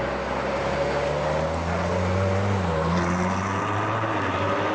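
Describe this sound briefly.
Ferrari F12tdf's naturally aspirated V12 accelerating hard through the gears.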